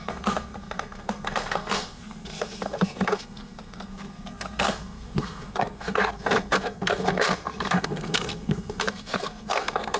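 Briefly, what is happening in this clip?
Rapid, irregular clicking and clacking of small plastic items handled on a counter: contact lens cases, dishes and tweezers being picked up, opened and set down.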